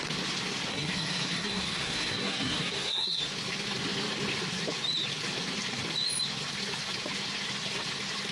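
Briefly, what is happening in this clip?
Chef's knife slicing raw chicken breast on a plastic cutting board: scattered soft knocks and taps of the blade and meat on the board over a steady background hiss.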